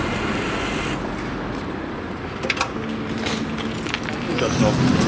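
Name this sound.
car engine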